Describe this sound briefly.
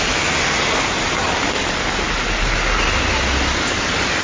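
Heavy rain falling on wet pavement, a steady hiss.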